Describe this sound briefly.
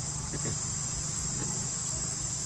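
A steady, high-pitched drone of insects over a low background rumble, with a few faint clicks.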